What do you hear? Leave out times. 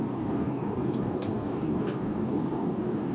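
Airliner cabin noise in flight: a steady, low rushing drone that does not change, with a few faint clicks now and then.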